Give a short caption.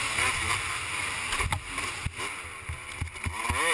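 Motocross dirt bike engine revving up and dropping back again and again as the rider accelerates and shifts around the track.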